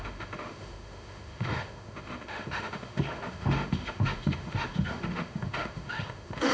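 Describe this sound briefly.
A performer's movements on a bare stage while miming a table tennis match: irregular thumps and scuffs of feet and body.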